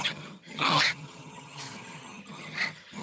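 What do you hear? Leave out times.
Small Chinese Crested dog play-growling steadily while wrestling a plush toy, with four louder rough outbursts along the way.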